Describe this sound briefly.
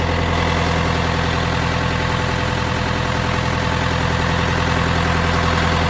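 Mitsubishi MTX24 compact tractor's diesel engine idling steadily.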